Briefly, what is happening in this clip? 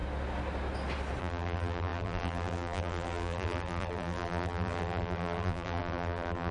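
Ghost train car rolling along its track: a steady low rumble and rattle with scattered clicks and clacks from the wheels and rail.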